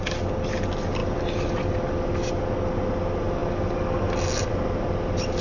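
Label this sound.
drinking straw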